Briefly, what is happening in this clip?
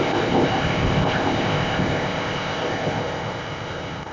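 A freight train of open box wagons rolling past close by, with a steady rumble and clatter of wheels on the rails and several high ringing tones.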